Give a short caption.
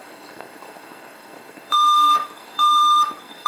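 Dell XPS M1730 laptop giving a POST beep code.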